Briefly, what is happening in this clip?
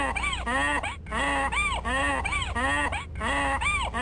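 Donkey braying.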